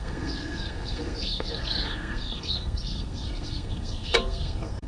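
Small birds chirping over and over in short rising-and-falling notes. About four seconds in comes a single sharp metallic clink with a brief ring as the steel wire and the drill-bit pin on the bending machine's table are handled, and a second short click follows just before the end.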